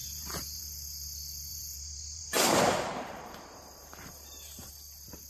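A single 9mm pistol shot from a Glock 19X about two and a half seconds in, its report echoing away over about a second.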